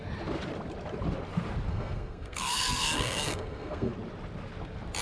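Wind buffeting the microphone over a boat's low rumble and the sound of water beside the hull. About two and a half seconds in there is a one-second burst of high hiss.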